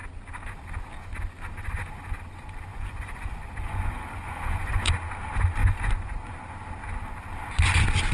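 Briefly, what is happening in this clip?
Mountain bike riding over a rough dirt track: a steady low rumble from the tyres and frame.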